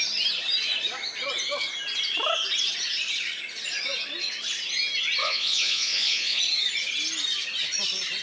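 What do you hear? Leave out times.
Many caged Oriental magpie-robins (kacer) singing at once in a dense, unbroken chorus of rapid high chirps and whistles.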